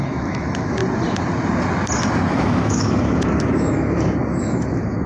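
City street ambience: a steady hum of distant traffic that swells slightly in the middle.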